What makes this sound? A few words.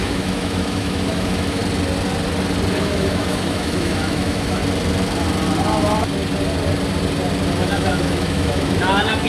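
factory machinery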